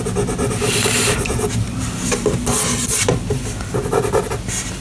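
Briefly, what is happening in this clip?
Coloured pencil rubbing faintly over toothy mixed-media paper as it shades in small circles.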